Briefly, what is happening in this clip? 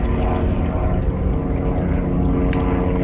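A boat motor running steadily, a low rumble with a few steady humming tones, with several short sharp clicks over it.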